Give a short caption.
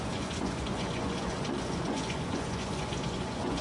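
Rain falling.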